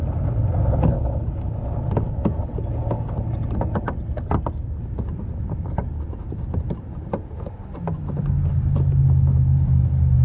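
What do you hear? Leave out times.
Small plastic clicks and scrapes from a hand fitting the headlight's dust cap over the low-beam bulb, over a steady low hum.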